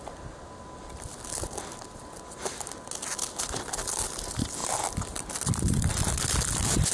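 Crunching and crinkling in the snow from a chow chow puppy pawing and nosing at the ground. It is quiet at first, then grows louder and rougher in the second half.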